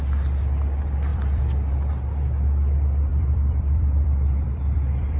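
A steady low rumble, with light rustling and a few faint snaps of dry twigs and brush now and then.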